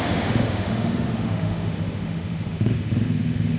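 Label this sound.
ocean waves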